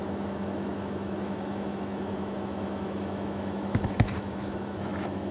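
A whiteboard being wiped with a duster, with two sharp knocks against the board about four seconds in and a few lighter scrapes after. Underneath runs a steady machine hum with a constant low tone.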